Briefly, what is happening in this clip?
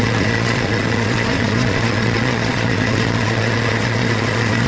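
Metal lathe running steadily at its slowest spindle speed, about 360 RPM: an even low hum with a fainter higher whine.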